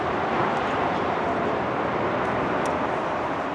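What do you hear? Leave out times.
Jet airliner's engines as it climbs away in flight.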